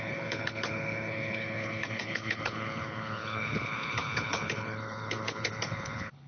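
Hammer blows driving nails into the house wall, in quick runs of three to five strikes with short pauses between them. A steady machine hum runs underneath and cuts off abruptly near the end.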